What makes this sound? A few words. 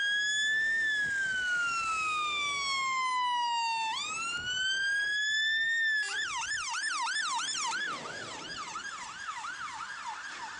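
fire engine siren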